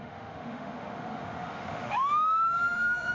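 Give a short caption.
Fire truck sirens as several units respond in turn.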